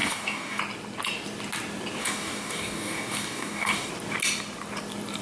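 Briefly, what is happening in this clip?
Close-miked chewing of king crab meat, with scattered sharp mouth clicks over a faint steady hum.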